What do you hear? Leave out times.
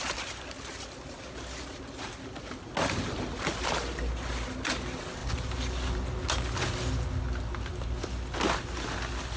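Banana plant stalks being hacked and broken by hand: about a dozen sharp chops or cracks at irregular intervals, with leaves rustling between them.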